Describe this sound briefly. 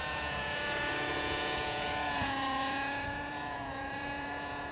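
Radio-controlled model helicopter flying, its small engine running with a steady buzzing note that rises and falls in pitch as it manoeuvres. Wind rumbles on the microphone.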